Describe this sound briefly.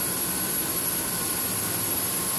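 Loud, steady machinery noise of a crew boat's diesel engines running underway, heard inside the engine spaces, with several steady whining tones over the din.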